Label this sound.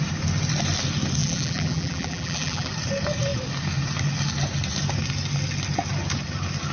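rooster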